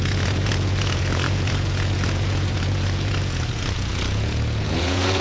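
ATV engine held at high revs under load while pulling a stuck ATV out of mud on a tow strap. It eases off about three and a half seconds in and revs up again near the end, with mud and water spraying from spinning wheels.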